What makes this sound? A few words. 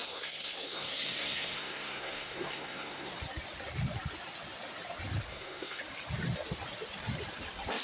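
rain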